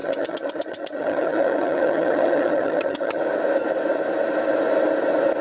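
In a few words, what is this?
motor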